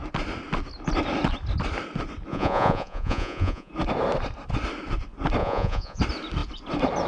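Running footsteps on a dirt track, a steady beat of about three strides a second.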